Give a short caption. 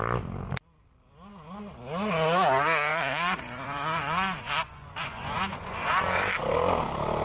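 Dirt bike engines revving hard as riders pass one after another, each pass rising to a peak and fading away. The sound cuts off abruptly several times between passes.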